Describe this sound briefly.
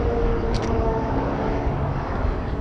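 Handling noise of a hand-held camera.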